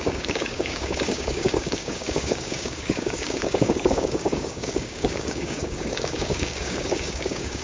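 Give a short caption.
Bicycle tyres rolling along a wet dirt-and-gravel road.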